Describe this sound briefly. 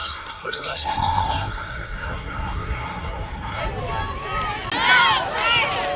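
Spectators yelling during a play.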